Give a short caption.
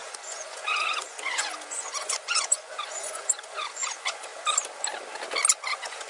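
Irregular sharp metallic clinks and clicks of hand tools, sockets and a breaker bar, handled against each other and the suspension parts, with short high squeaks scattered through.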